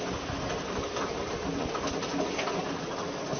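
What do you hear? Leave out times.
Rain falling and dripping at the tail end of a thunderstorm, with scattered sharp drip clicks and a low, steady pulsing call underneath.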